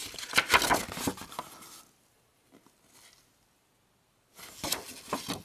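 Paper rustling and crackling as gloved hands unfold a folded registration card, in two bouts: one about half a second in, lasting about a second and a half, and a shorter one about four and a half seconds in.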